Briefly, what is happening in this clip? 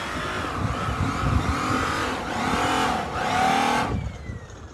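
Diesel truck engine running and revving, its pitch rising and falling several times.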